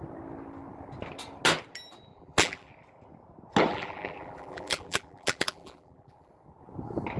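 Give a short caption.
Rimfire rifle shots on a shooting range.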